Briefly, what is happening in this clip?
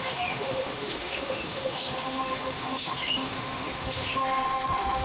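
Heavy monsoon rain falling steadily on a flooded yard.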